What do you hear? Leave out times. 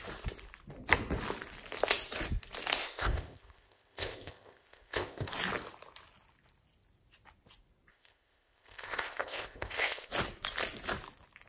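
Glossy slime mixed with foam beads being squeezed and kneaded by hand, giving dense crackling clicks and pops. It comes in three stretches with short pauses between them.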